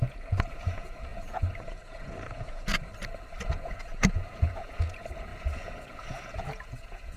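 Muffled underwater sound picked up by an action camera held just below the surface: irregular low thumps and knocks of water against its waterproof housing, a few sharp clicks, and a faint steady hum underneath.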